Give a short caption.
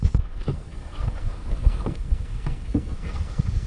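Wind rumbling on the microphone of a camera mounted on a kayak's bow, with scattered small splashes and knocks from paddling and water against the hull.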